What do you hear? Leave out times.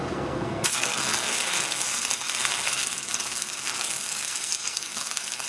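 A low hum.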